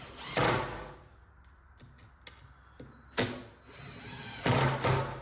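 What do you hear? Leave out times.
Cordless drill driving two screws through a wooden spacer block into a wooden post.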